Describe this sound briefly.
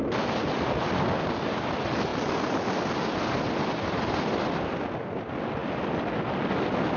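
Volcanic eruption.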